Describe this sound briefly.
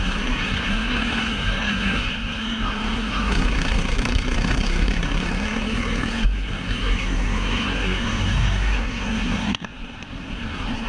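Racing kart engine heard from onboard at race pace, its pitch climbing along each straight and dropping back when the throttle is lifted for corners, several times over.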